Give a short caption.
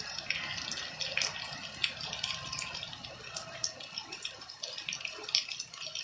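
Heavy rain falling on wet paving stones and splashing into puddles.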